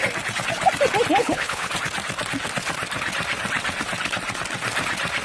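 Rapid, continuous clatter of laptop keyboard keys being struck many times a second, like very fast typing.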